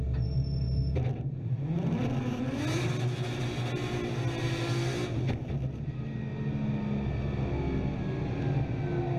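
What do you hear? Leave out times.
Nissan Skyline R32's turbocharged RB straight-six heard from inside the cabin under racing load, holding high revs with gear changes.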